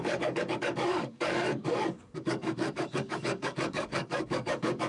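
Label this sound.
hacksaw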